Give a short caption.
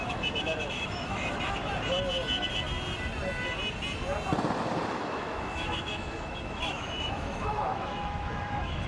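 Busy street noise: many voices, traffic running, and car horns sounding in short repeated toots.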